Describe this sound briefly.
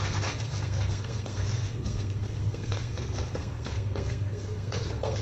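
Wet-shave sounds: a shaving brush rubbing lather over a stubbled face, a steady scratchy rubbing.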